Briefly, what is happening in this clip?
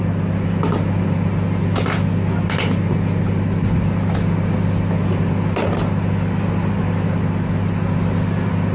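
Steady low hum of a kitchen appliance running.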